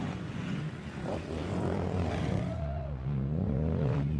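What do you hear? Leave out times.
Several race quads (sport ATVs) with single-cylinder four-stroke engines revving hard and accelerating past, one engine after another, their pitch rising and falling again and again as the riders work the throttle.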